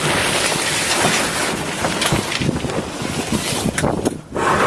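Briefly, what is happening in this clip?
Wind buffeting the microphone aboard a sailboat under sail.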